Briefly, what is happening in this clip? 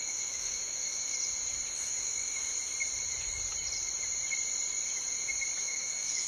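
Steady chorus of tropical forest insects, several high, unbroken shrill tones at different pitches layered together.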